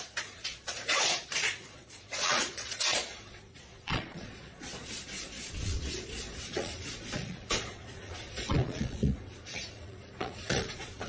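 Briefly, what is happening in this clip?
Home haircut sounds: about twenty sharp, irregular clicks and snips from the cutting.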